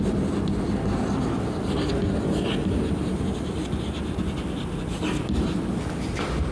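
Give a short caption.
Chalk writing on a chalkboard: a run of short scratching and tapping strokes as letters are written, with a couple of sharper taps late on.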